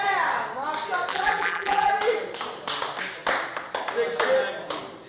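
A small group clapping in uneven claps, with loud voices calling out and exclaiming over it.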